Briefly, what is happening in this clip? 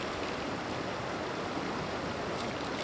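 Shallow mountain river running over stones.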